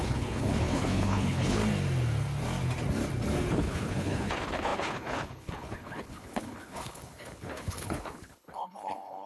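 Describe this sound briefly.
ATV engine running loud under throttle, its pitch stepping up as it revs.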